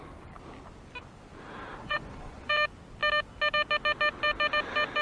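Metal detector beeping on a buried target, which turns out to be a coin: a few separate beeps of one pitch, then a quick even run of about six beeps a second.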